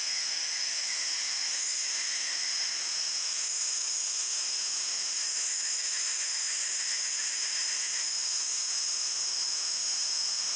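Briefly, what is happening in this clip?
Dense insect chorus, a steady high-pitched hissing drone.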